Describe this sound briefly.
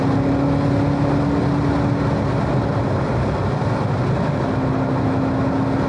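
Corvette Z06's supercharged 6.2-litre V8 pulling at mid revs on track, heard from inside the car with tyre and wind noise.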